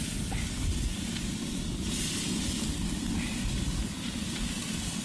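Wagyu New York strip steaks sizzling as they are laid on the hot grill grate over the wood fire in an offset smoker's firebox, over a steady low rumble.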